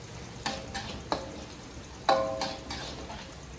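Metal spatula scraping and clanking against a wok while chopped chilies, shallots and garlic fry in a little oil. About seven sharp clanks with brief ringing, the loudest about two and a half seconds in, over a faint sizzle.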